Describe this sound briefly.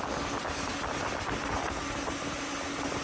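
Vehicle engine running steadily with a constant hum, under heavy wind buffeting on the microphone.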